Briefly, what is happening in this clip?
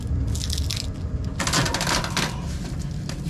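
Irregular scraping, crackling and clicking as brittle old duct tape is cut with a utility knife and peeled off a round sheet-metal HVAC duct.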